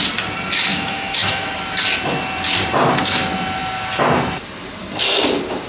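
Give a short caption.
Socket ratchet wrench being worked on a bolt through a wooden door frame.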